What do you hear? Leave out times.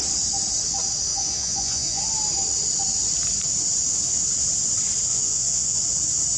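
Steady, high-pitched chorus of insects.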